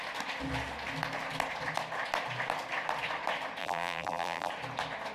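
Audience applauding. Over it, one person's loud, sharp claps sound close by and evenly spaced, nearly three a second, from about a second in until near the end.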